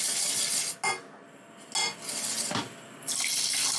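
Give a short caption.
A wire whisk stirs cold water into a roux of fried flour, tomato paste and red lentils in a stainless steel pot, with liquid sloshing. A few sharp clinks come from the whisk striking the side of the pot.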